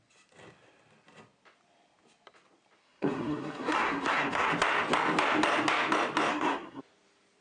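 A small hammer striking wood on a picture frame in a fast run of about a dozen blows, roughly four a second, after a few faint knocks of handling.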